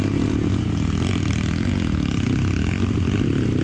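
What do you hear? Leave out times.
Dirt bike engine running under load on a muddy, rutted trail.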